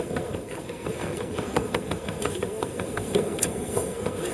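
Steady rushing of wind and water aboard a moving boat at sea, with scattered small clicks through it.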